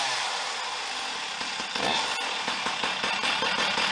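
Ported Stihl MS460 chainsaw fitted with an expansion-chamber pipe, its revs falling away after a throttle blip, then running steadily. A short throttle blip comes about two seconds in, and near the end the running turns into a rapid, even pulsing.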